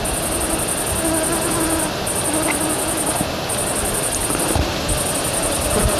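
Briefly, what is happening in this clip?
Insect chirring.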